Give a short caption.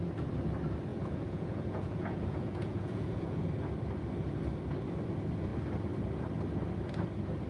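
Indesit IDC8T3 condenser tumble dryer running mid-cycle: a steady rumble of the turning drum and fan, with faint clicks now and then.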